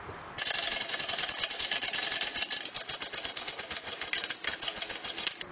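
Ratcheting wrench clicking rapidly and evenly for about five seconds, starting about half a second in, as it backs off a 10 mm nut.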